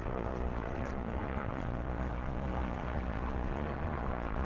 Battery Park, New York, NY, USA - Battery Park, Lower Manhattan
Battery Park, Lower Manhattan: sound of water, helicopters passing by and announcements from the tour boats.
Zoom H6
14 April, 09:00